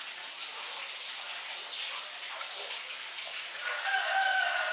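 A rooster crows about four seconds in: one long, drawn-out call that dips slightly in pitch at the end. Beneath it is a steady, watery hiss.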